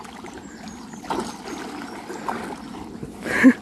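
Dogs swimming and wading in a pond, the water splashing and lapping around them, with a short, louder noise near the end.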